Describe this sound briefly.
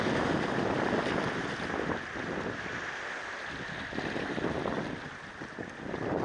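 Small waves washing and splashing against boulders at the water's edge in irregular surges, with wind buffeting the microphone.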